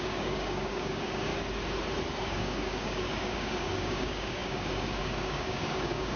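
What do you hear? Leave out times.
Steady drone of a dog food production line's machinery running: one constant hum over an even rushing noise, with no change in level.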